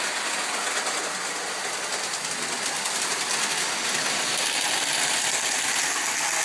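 Model train running on the layout track: a small electric motor whirring with a fast, steady clatter of wheels on rail, louder from about four and a half seconds in.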